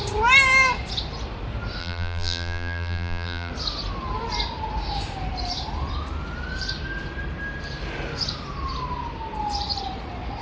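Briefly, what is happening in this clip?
Ginger-and-white cat meowing.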